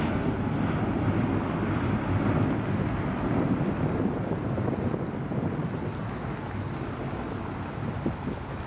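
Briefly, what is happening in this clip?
Boeing 777 twinjet at takeoff power.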